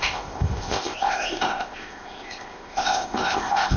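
A spatula scraping and tapping against a nonstick kadai as shallow-fried boiled eggs are lifted out, several short scrapes and knocks, over a light sizzle of the oil and spices left in the pan.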